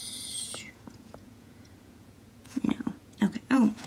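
A woman's voice, quiet and half-whispered: a short soft hiss shortly after the start, then a few murmured words near the end.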